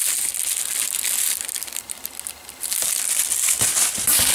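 Plastic wrap and bubble wrap crinkling as it is handled. The rustling is dense and crackly, eases off a little past halfway, then picks up again and is loudest near the end.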